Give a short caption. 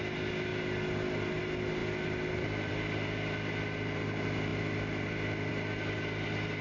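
HYST milling plant running steadily as it grinds bran into flour: an even machine hum with several steady tones over a hiss.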